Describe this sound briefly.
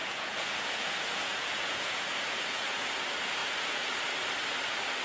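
A steady, even hiss of background noise.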